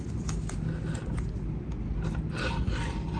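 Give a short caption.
Rotary cutter blade rolling through stretchy swim lining fabric on a cutting mat, in several short scraping strokes with a few small clicks.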